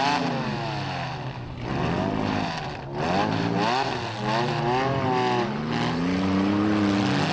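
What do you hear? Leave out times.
Several demolition derby cars' engines revving hard at once, their pitches rising and falling over one another as the cars drive and ram, with now and then a sharp bang of cars hitting.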